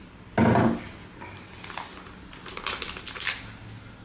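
Paper bag of casting powder crinkling and rustling as it is handled and tipped over a bucket, with a short, louder thump about half a second in.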